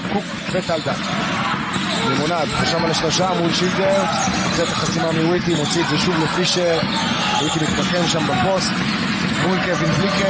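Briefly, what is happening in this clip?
Arena sound of a live basketball game.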